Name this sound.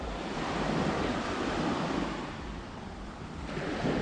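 sea waves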